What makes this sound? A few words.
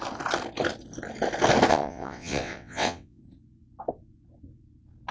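handling noise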